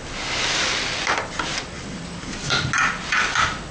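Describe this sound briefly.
Large plastic Mega Bloks First Builders blocks clacking and clicking as they are handled and pressed together, in irregular sharp knocks, some in quick clusters.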